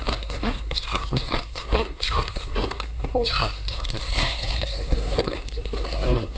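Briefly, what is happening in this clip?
Teeth biting and crunching through a chunk of frozen purple shaved ice, a rapid, continuous run of sharp, brittle crunches as it is chewed.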